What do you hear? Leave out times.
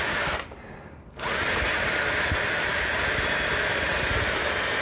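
Cordless drill running in plain rotary mode, no hammer, boring a tile bit into a glazed ceramic wall tile: a steady grinding whir.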